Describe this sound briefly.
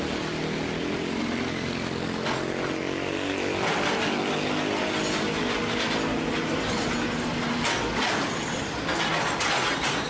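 Sumitomo SH210 hydraulic excavator's diesel engine running under load as the machine swings and works its bucket, the pitch shifting with the load.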